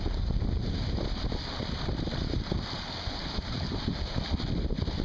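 Wind buffeting the microphone over the steady rush of water along a sailboat's bow as it moves through the sea.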